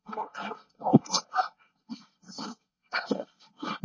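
Several excited dogs crowding close and making short dog sounds in irregular bursts, as they wait for treats.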